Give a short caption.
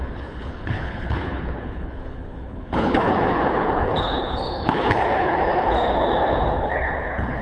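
Squash being played: the ball knocking sharply and irregularly off racquets and the court walls, with sneakers squeaking briefly on the hardwood floor.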